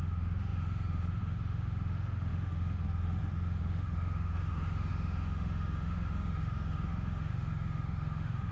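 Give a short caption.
Triumph Rocket III Roadster's 2.3-litre inline-three engine idling steadily, with no revs.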